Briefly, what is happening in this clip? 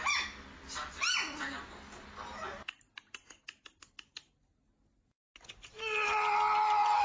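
Poodle puppy yipping.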